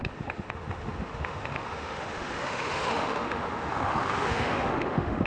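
A car passing close by: its engine and tyre noise swells over about two seconds and fades again near the end. Short rattling ticks from the moving bicycle are heard around it.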